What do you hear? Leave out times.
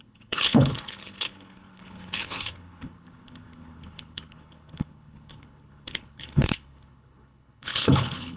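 Beyblade Burst spinning tops in a plastic stadium.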